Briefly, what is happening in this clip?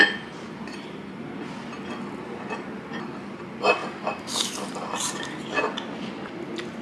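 Apple slices, a small ceramic dip bowl and a plate being handled at a table: scattered light taps, clinks and crisp clicks.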